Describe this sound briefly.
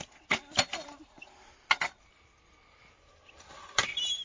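Stunt scooter being ridden through a trick on a skatepark box: a series of sharp clacks and slaps as the wheels and deck hit the ledge and the ground.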